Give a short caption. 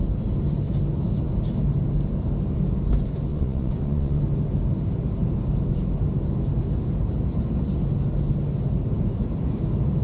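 Airbus A320 cabin noise beside the wing.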